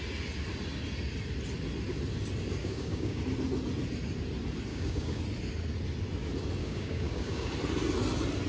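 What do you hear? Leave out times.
Freight train's hopper cars rolling past close by: a steady rumble of steel wheels on the rails, rising and falling a little in loudness.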